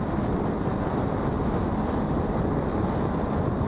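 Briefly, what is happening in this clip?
Paramotor engine and propeller running in flight, buried in heavy wind rush on the microphone.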